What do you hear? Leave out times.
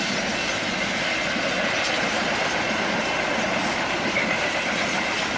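A freight train of Pacific National G and 81 class diesel-electric locomotives passing at speed.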